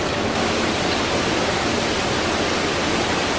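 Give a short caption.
LeBlond ND engine lathe running steadily under power: an even rushing hum with a few steady held tones beneath it.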